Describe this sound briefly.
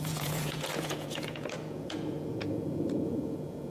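Old paper handled at close range: loose sheets and a small book rustling and crinkling in separate strokes.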